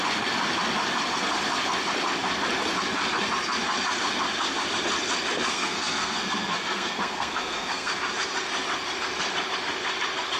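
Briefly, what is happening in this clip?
Steam-hauled train of coaches rolling past and pulling away behind a Hunslet 0-6-0 saddle tank locomotive, carriage wheels rattling over the track with steam hiss from the engine. The sound fades steadily as the train draws off.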